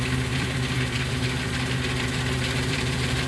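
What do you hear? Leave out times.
New Holland 8070 combine harvester's diesel engine and threshing machinery running steadily as it cuts wheat.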